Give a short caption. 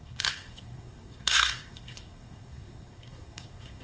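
Adhesive tape being pulled from its roll and pressed down around the edge of a foam letter: a few short scratchy rasps.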